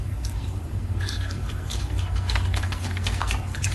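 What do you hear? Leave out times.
Raccoon chewing fruit.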